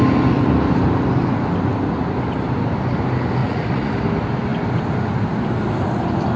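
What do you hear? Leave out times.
Church bells dying away.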